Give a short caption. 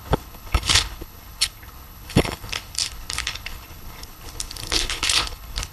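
Scissors snipping and leaves being stripped from yellow flower stems: a string of short, sharp snips and brief rustles, irregularly spaced.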